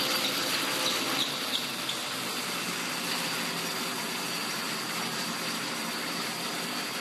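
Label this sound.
bicycle engine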